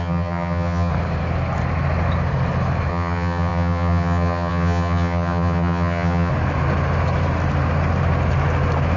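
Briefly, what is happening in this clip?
New Holland combine harvester running steadily while harvesting wheat: a steady diesel engine drone with the whir of its belt-driven threshing machinery.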